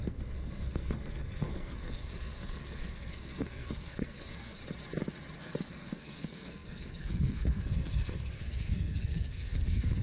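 Spinning reel being cranked as a small fish is played on a bent rod, with wind rumbling on the microphone and a few light knocks. A steady high hiss joins about two seconds in.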